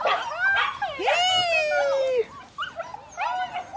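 Husky puppies yipping and whining in a string of short calls, with one long whine about a second in that slides down in pitch.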